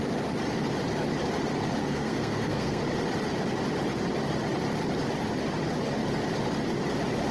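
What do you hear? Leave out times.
Ercoupe's piston engine and propeller running steadily, heard from inside the cockpit on final approach to land: an even drone with a hiss above it.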